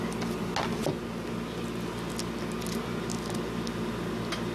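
Two sharp clicks from a plastic DVD case being handled on a desk, close together about a second in, followed by a few faint handling ticks over a steady low hum.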